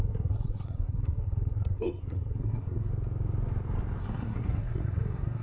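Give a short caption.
Motorcycle engine running steadily under way, mixed with wind and road noise.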